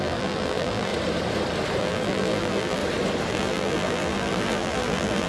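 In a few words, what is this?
fountain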